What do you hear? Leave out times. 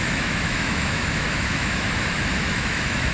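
Afqa waterfall, a large cascade pouring from under a stone arch into its plunge pool, making a steady, even rush of falling water.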